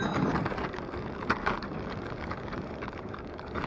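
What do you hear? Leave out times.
Electric scooter riding along a street: steady road and wind noise from the wheels and the moving microphone.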